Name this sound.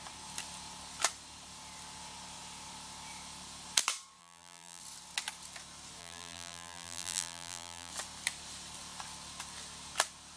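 air rifle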